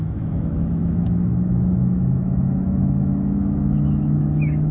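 Steady engine drone and road noise heard inside the cabin of a moving car.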